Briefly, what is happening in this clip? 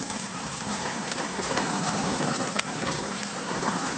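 Wild hog backstrap sizzling on the hot grates of a gas grill: a steady hiss that changes abruptly to a rougher crackling.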